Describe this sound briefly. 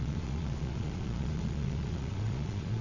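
A steady low hum throughout, with a few faint scratches of a felt-tip marker writing on paper.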